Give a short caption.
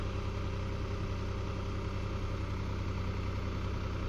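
Tractor's diesel engine running steadily, driving the hydraulics that tip the loaded trailer bed.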